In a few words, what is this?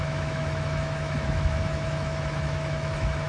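hydraulic truck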